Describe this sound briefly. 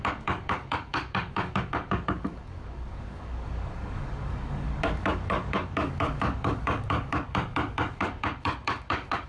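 A round wooden carver's mallet striking a chisel that cuts into cedar wood.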